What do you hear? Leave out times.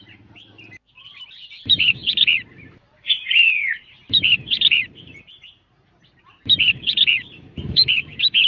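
Red-whiskered bulbul calling, a female's calls of the kind used to rouse males.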